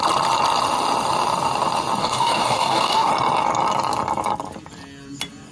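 Brake fluid and air being sucked up a hose from a cast-iron master cylinder reservoir: a loud hiss that stops suddenly about four and a half seconds in, followed by a single sharp click.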